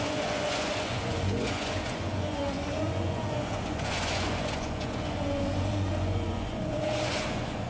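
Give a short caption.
Hydraulic grab of a scrap-handling machine working a skip of small appliances and scrap.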